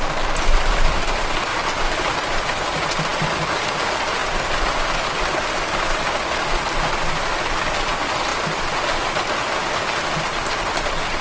Soundscapes > Nature
Rain falling onto concrete and plastic covers
Rain falling onto concrete and plastic garden furniture covers. Initially heavy, easing off for a bit then coming back for a second heavy burst, tailing off to a alight drizzle with louder drips and splashes. Recorded with Tascam DR-40X.